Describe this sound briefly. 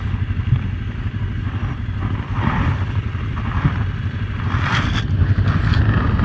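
ATV engine idling steadily, with other off-road vehicles' engines running alongside and some light clatter.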